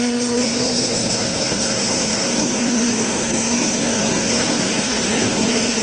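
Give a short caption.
LDPE film extruder line running: a steady machine drone with a constant low hum and a strong airy hiss, holding an even level throughout.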